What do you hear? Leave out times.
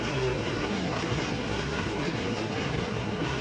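R68A subway train cars running past close by as the train pulls into an elevated station, a loud steady rumble with the wheels clattering over the rail joints.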